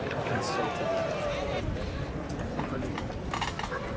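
Ballpark crowd noise: indistinct voices and chatter over a steady background hum, with a few sharp clicks near the end.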